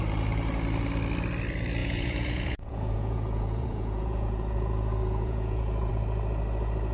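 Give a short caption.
Diesel engines of a JCB 3DX backhoe loader and a Massey Ferguson tractor running at a steady idle.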